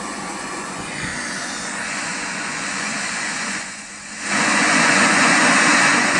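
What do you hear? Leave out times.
Speaker playing FM radio static from an untuned FM player module, loud hiss that switches on and off in bursts.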